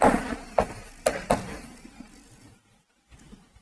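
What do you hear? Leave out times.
Chalk knocking and scratching against a chalkboard as numbers are written.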